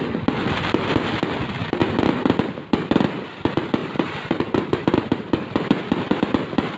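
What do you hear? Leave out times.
Aerial fireworks display.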